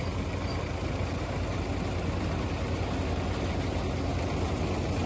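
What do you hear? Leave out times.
Tractor engine running steadily, driving a vibrating groundnut grading machine whose shaking sieve rattles the peanut pods.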